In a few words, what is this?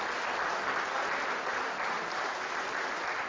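applause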